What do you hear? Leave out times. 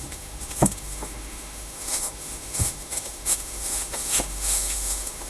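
Footsteps shuffling and crunching over dry leaves and loose stones.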